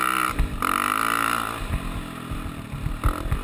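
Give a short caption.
Off-road vehicle engine running under way, with heavy wind buffeting on the helmet-mounted camera.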